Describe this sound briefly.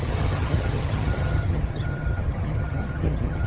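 Reversing alarm of an unseen vehicle beeping.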